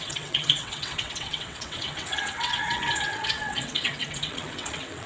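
Cooking oil heating in an aluminium wok on a portable gas burner, giving a steady hiss with scattered small crackles. Midway through, a rooster crows once, for about a second and a half.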